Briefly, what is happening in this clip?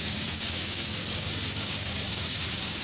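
Heavy rain and tyre spray hissing on a wet road, with the engines of passing coaches and other traffic rising and falling underneath.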